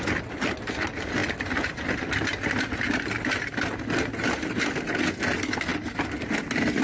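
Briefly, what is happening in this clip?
Homemade tracked robot driving on ice: its electric drive motors whine steadily under a fast, continuous clatter of the track links, with a few sharper knocks as it meets obstacles.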